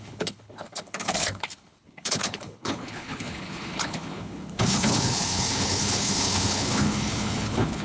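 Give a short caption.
A light truck: a string of clicks and knocks like doors and latches.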